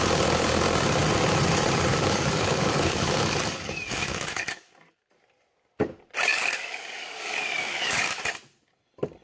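Electric ratchet running, turning the screw of a homemade puller to draw the pulley off a GM power steering pump shaft. It runs steadily for about five seconds, stops, then runs again for a couple of seconds, followed by a few clanks near the end.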